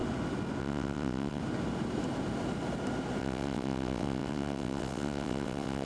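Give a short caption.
Steady drone of a vehicle's engine and tyres heard from inside the cabin while driving on a snow-covered road.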